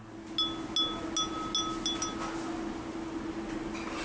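A small metal bell or chime rings about six times in quick succession, the strikes coming a little faster towards the end and the ringing dying away after two to three seconds, over a faint steady low hum.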